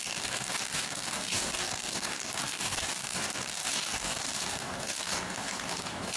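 Plastic courier bag crinkling and crackling as hands squeeze and handle it.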